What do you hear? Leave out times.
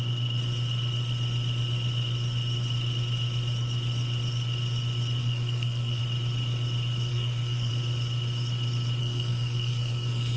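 Metal lathe running steadily, a strong low hum with a high steady whine over it, as a cutting tool is fed by hand into a spinning aluminum stub to turn it down.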